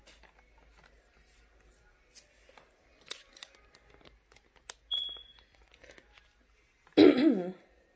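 Wooden craft stick stirring fast-curing resin in a clear plastic cup: faint scrapes and light taps against the cup's sides and bottom, with a brief high squeak about four and a half seconds in. Near the end a short, loud voice-like sound cuts in.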